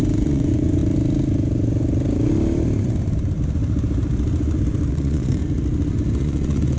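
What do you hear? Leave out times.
Motorcycle engine running under throttle, its note dropping and climbing again several times as the rider rolls off and back on.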